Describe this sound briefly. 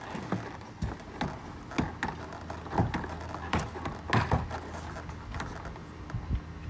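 Hollow plastic knocks and clatter of vinyl fence pickets and a top rail slat being handled and pushed into place by hand, in irregular sharp knocks.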